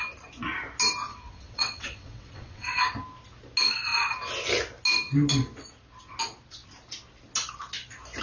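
Metal spoons clinking and scraping against ceramic soup bowls while eating. The clinks come at irregular intervals, some with a brief ring.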